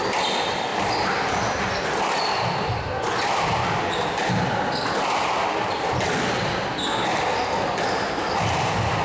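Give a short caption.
Squash rally: irregular sharp knocks of the ball off the rackets and the court walls, with the players' footwork on the wooden floor.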